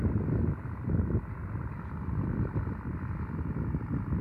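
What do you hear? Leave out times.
Wind buffeting the microphone in uneven gusts, over the steady distant running of a New Holland TT4.55 tractor under load, pulling a duck-foot cultivator.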